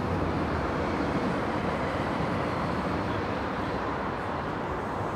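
Steady distant rumble of vehicles in an urban area, an even hum with no distinct events.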